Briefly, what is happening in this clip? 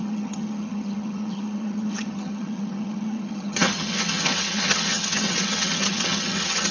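Electric arc welding onto a broken-off bolt at the base of a lawnmower engine.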